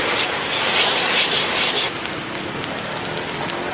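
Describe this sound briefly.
Stir-frying in a wok over a high gas flame: sizzling that swells several times and falls back between surges, over busy street noise.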